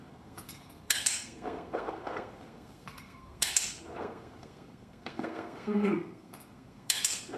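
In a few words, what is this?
clicker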